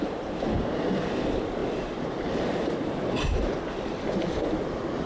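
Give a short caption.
Wind buffeting the microphone over water lapping.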